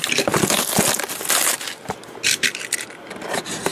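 Plastic shrink wrap on sealed trading-card boxes crinkling and crackling as the boxes are picked up and handled. The crackling is dense for about two seconds, then thins to a few scattered clicks and taps.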